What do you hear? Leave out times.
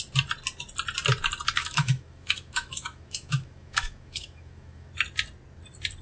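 Typing on a computer keyboard: quick runs of key clicks broken by short pauses.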